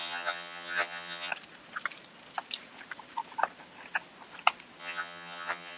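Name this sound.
dog claws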